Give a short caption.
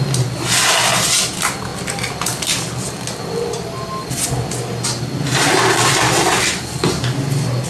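Hands squeezing and crumbling packed baking soda egg shapes and loose baking soda powder.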